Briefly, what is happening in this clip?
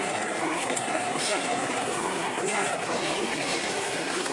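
Gettysburg & Northern freight train rolling past with steady wheel and rail noise and a long squeal that slowly drops in pitch.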